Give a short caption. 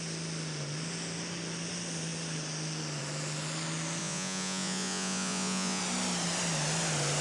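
International Harvester 856 pro farm pulling tractor's turbocharged diesel running flat out under full load, its note sinking slowly as the sled drags it down while the roar and a high whine build.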